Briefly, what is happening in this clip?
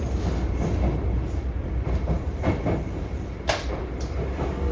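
A Sotetsu 8000 series train's Hitachi IGBT VVVF inverter and traction motors whine in a steadily rising tone as the train accelerates, heard from inside the car.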